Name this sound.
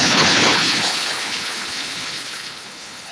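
sea waves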